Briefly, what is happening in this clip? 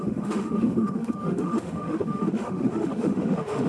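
Cabin noise of a Bombardier CRJ1000 jet landing.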